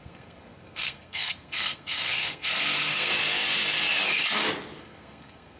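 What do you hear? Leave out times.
Power drill worked by a man on a steel greenhouse frame: a few short trigger pulses.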